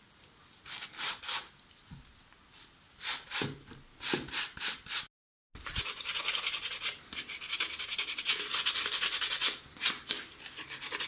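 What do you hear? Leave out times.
A stiff hand brush scrubbing model-ship sail pieces in a tub of water, in separate bursts of quick back-and-forth strokes.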